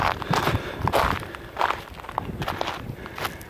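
Footsteps crunching on gravel, a string of uneven steps.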